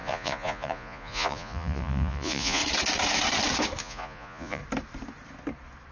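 Handling noise from an oil pump's plastic hose and a cardboard box: scattered clicks and taps, with a louder rustling scrape about two to four seconds in, then a few small knocks.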